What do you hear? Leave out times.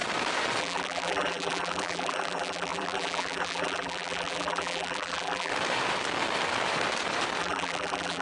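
Steady loud rush of wind buffeting the microphone over the wheel and track noise of an express passenger train running at speed, heard from an open coach door.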